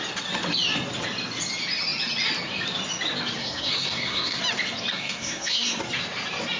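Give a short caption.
Caged masked finches calling, many short, high chirps all through, mixed with small clicks and wing flutters as the birds hop and fly to the feeder.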